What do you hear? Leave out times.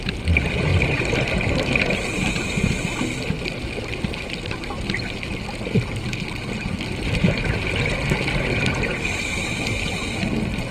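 Underwater sound on a scuba dive.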